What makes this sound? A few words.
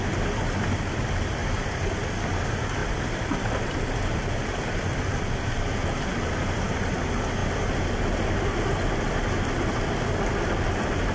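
creek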